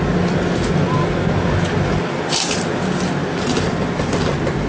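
Metal spoon scraping and clicking against a banana-leaf-wrapped rice parcel: a few light ticks and one sharper scrape about two and a half seconds in, over a steady low hum.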